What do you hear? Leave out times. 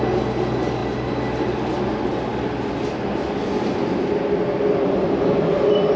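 Barcelona Metro Line 2 train running through a tunnel, heard from inside the passenger car: a steady rumble and rush.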